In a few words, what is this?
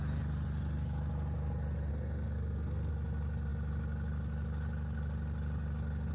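truck engine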